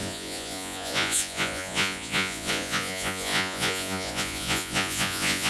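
Raw whole chickens being cut into pieces with a kitchen knife: a quick run of short, wet clicks and cracks, about three to four a second, starting about a second in.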